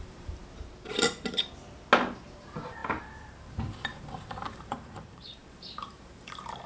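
A metal spoon clinking and scraping in a glass tumbler while sugar and instant coffee are stirred, with a few louder knocks of glass and metal about one and two seconds in. The sounds stop suddenly just before the end.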